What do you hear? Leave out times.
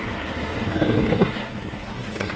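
Motorcycle engine running steadily while riding slowly over a rough dirt road, with road and wind noise.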